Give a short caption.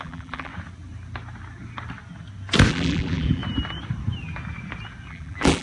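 Aerial fireworks shells bursting.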